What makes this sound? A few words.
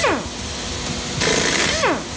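impact wrench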